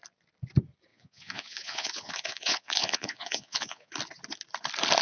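A trading-card pack wrapper crinkling and tearing as it is ripped open and pulled off the cards, in two long stretches of crackle, loudest near the end. A soft knock comes about half a second in.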